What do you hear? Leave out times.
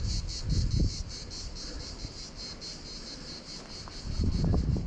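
A steady chorus of insects chirping in a fast, even pulsing rhythm.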